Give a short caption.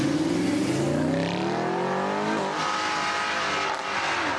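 Mercedes-Benz SLS AMG's 6.2-litre V8 accelerating away.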